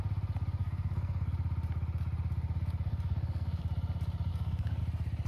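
Motorcycle engine running steadily at low revs, its exhaust pulsing rapidly and evenly with no revving.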